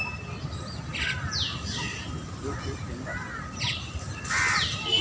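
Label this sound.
bird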